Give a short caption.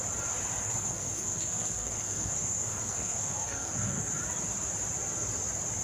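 Crickets trilling in a steady, unbroken high-pitched drone.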